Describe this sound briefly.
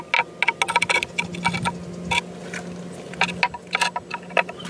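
Chunks of porous volcanic rock being handled and set in place, clicking and knocking against each other and the stone slab in irregular light taps, over a faint steady low hum.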